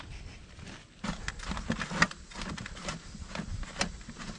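Footsteps at a walking pace, about two a second, with knocks and rustles from the gear that is being carried.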